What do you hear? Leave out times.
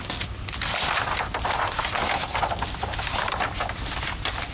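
Pages of an old hardbound book being leafed through by hand: a run of faint, irregular paper rustles and flicks.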